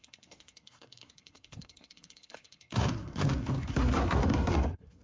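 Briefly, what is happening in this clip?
BMX bike's rear hub ratchet ticking rapidly as the wheel turns.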